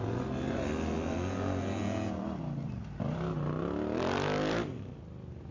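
Side-by-side UTV engine revving up and down while driving through a shallow river, with water splashing. About four seconds in, a hard rev comes with a loud rush of spray, then the engine drops back to a quieter run.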